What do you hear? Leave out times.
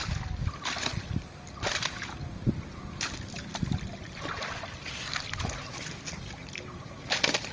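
Shallow pond water sloshing and splashing in irregular bursts as a cast net full of fish is gathered up and hauled out of the water.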